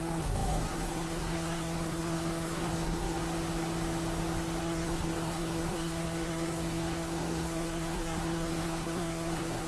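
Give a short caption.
Steady electrical hum, a low tone with its octave, over a constant hiss.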